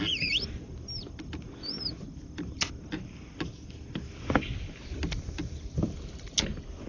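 Spinning rod and reel handled in a kayak: scattered light clicks and taps of the tackle, a cast, and the reel turning on the retrieve, over a steady low rumble of wind and water against the hull.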